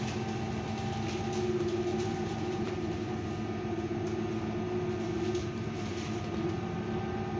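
LiAZ-6274 electric bus running at a steady speed, heard from inside the cabin: the electric drive's steady whine of several held tones over tyre and road noise, with a few faint rattles from the cabin fittings.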